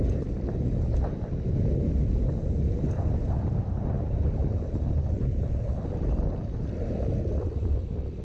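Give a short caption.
Mountain bike ridden over a loose sandy dirt track.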